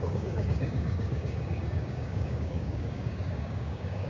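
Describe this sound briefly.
Florida East Coast freight train's autorack cars rolling past at speed: a steady wheel-on-rail rumble with occasional clicks of wheels over rail joints.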